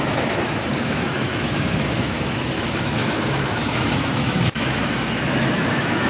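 Heavy diesel truck engines running steadily, with a brief break in the sound about three-quarters of the way through; after it, a 14-wheel closed-body container truck drives past close by.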